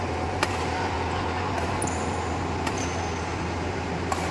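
Badminton rackets striking a shuttlecock in a doubles rally: about four sharp hits roughly a second apart, over a steady low hum.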